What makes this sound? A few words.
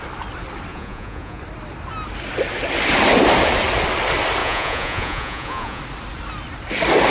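ocean waves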